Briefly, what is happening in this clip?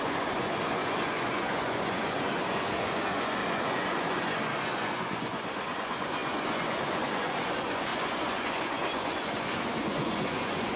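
Freight train cars rolling past close by: a loud, steady rumble and rattle of steel wheels on rail joints.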